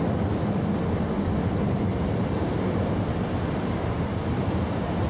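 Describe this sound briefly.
Steady low background rumble.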